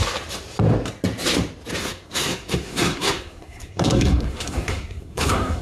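Knocks and rubs of an interior door being handled and pushed open, with a thump about half a second in and a short squeak near the end.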